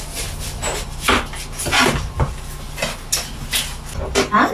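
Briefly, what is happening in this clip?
Dishes and a phone knocking and clattering on a table as they are handled and set down.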